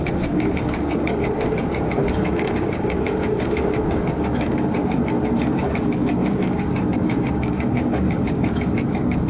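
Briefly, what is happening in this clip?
Diesel engine of a local train, heard from the driver's cab, running steadily as the train rolls along the track.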